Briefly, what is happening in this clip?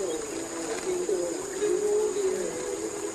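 Crickets trilling in the grass, one steady high continuous note.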